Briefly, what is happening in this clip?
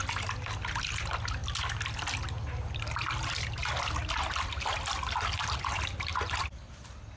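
Hand splashing and scooping water in a plastic basin during a bath, with trickling and dripping.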